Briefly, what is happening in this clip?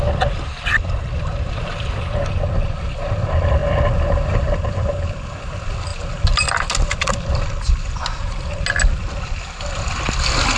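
Low, uneven rumble of wind buffeting the microphone, under a faint steady hum.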